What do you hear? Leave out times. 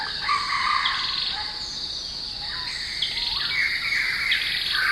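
Birds calling over a steady high-pitched insect drone.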